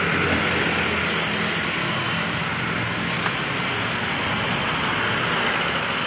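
Steady road traffic noise from vehicles passing close by, with one short click about three and a half seconds in.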